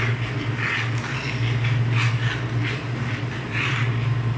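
A metal spoon stirring thick mung bean soup in an aluminium pot: irregular scraping swishes, roughly one a second, over a steady low hum.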